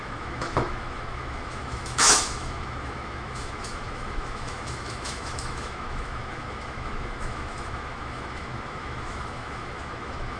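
Trading cards and hard plastic card holders being handled on a tabletop. There are a few light clicks, one short, loud rustle about two seconds in, then scattered faint clicks.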